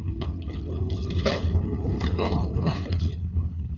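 Car engine and tyre noise heard inside the cabin while driving, a steady low rumble with a few faint clicks.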